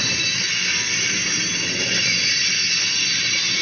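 Freight train of covered grain hopper cars rolling past, a steady rumble of wheels on rail with thin, high, steady wheel squeal, heard from inside a car.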